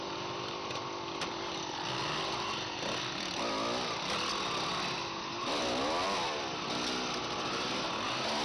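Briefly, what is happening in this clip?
Kawasaki KX250 dirt bike's two-stroke engine running under way, its pitch rising and falling again and again as the throttle opens and closes.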